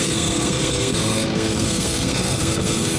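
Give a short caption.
Old go-kart's small gas engine running with a fast, even chugging.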